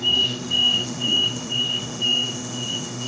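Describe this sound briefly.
Door-closing warning beeps on a Sydney Trains Waratah electric train.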